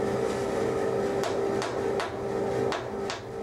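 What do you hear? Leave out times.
Hammer tapping small nails to tack thin wooden battens onto a boat's building moulds, in several short bursts of taps. A steady machine hum runs underneath.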